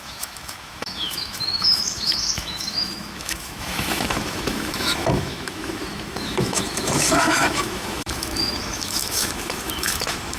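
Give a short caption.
Gloved hands squeezing and pressing hand-minced meat along a wide flat Adana kebab skewer.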